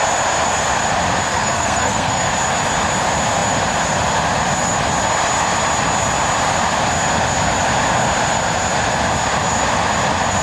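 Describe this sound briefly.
A BAC Lightning F.6's Rolls-Royce Avon turbojet running steadily on the ground, with only one of its two engines lit and no afterburner. It makes an even rushing roar with a high, steady whine above it.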